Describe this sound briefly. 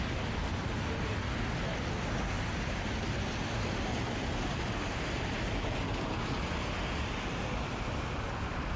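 Steady hiss of rain and road traffic on a wet city street.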